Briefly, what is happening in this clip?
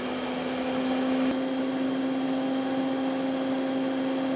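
P4 thermal inkjet pouch printer running.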